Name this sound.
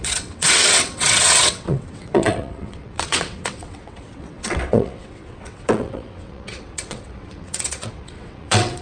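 power tool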